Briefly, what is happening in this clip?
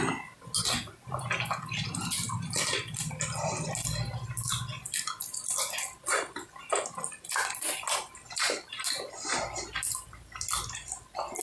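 A person eating fried rice and chilli chicken by hand: many short wet chewing smacks and mouth clicks, with fingers squishing food against a steel plate.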